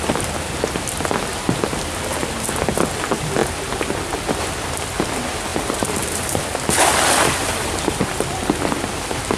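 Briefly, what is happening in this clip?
Steady patter of rain.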